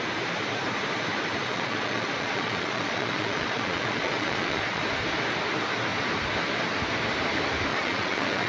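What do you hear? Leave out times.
Rain falling hard, a steady hiss that grows gradually louder as the shower arrives.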